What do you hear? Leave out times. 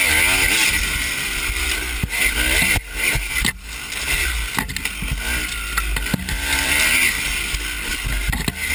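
Off-road dirt bike engine revving up and down as it is ridden hard along a rough trail, heard from a camera mounted on the bike, with heavy wind rumble on the microphone and frequent knocks and rattles from bumps.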